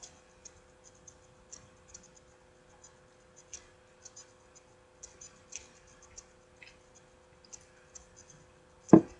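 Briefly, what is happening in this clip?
Small, quiet ticks and crackles of hands handling and eating a cinnamon roll, over a faint steady hum.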